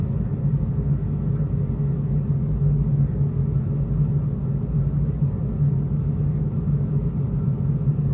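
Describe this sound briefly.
Steady low background hum with a dozen or so brief, scattered clicks and taps from small plastic paint cups being handled.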